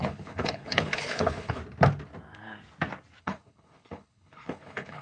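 Irregular knocks, clunks and scraping from a large television set being handled and turned around, with one louder knock about one and a half seconds in.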